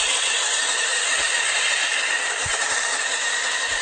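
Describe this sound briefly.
Roc Hobby 1/12 Kubelwagen RC car's electric motor and gearbox whining as it drives over gravel, with noise from the tyres on the stones.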